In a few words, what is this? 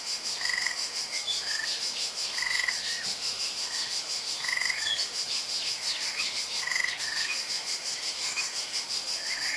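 frog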